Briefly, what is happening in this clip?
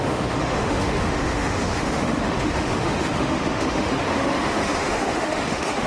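Freight train cars rolling past close by: a steady loud rumble and clatter of wheels over the rails.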